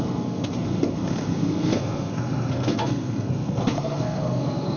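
Steady street-traffic din, with several sharp clinks about one a second as a steel ladle knocks against a steel pot of iced drink. About four seconds in, a faint whine starts and slowly falls in pitch.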